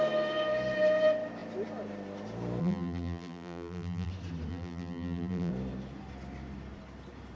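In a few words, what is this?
steam locomotive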